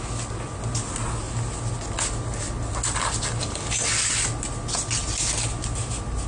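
Sheets of construction paper rustling and sliding as a paper strip is pushed into place and pressed flat by hand, with a few light taps and a brief louder swish about three and a half seconds in. A faint low hum runs underneath.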